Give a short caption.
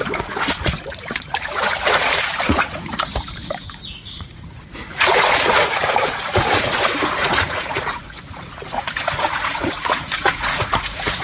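A Labrador wading and splashing through a shallow stream, water sloshing and trickling around its legs.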